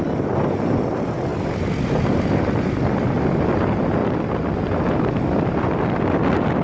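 Steady, loud rush of wind over a microphone mixed with the rumble of a moving vehicle, recorded while travelling fast along a road.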